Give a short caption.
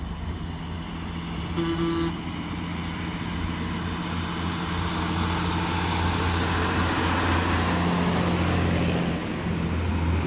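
Old vehicles driving past one after another, engines running steadily.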